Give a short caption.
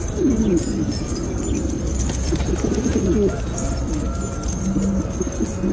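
A flock of domestic pigeons cooing, many low, falling coos overlapping throughout.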